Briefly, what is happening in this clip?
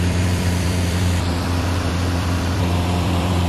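Cessna 172 Skyhawk's single piston engine and propeller in flight, heard from inside the cabin as a loud, steady drone with a strong low hum.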